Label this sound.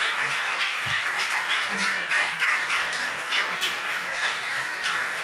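applause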